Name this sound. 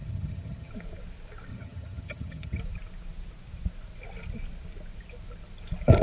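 manatee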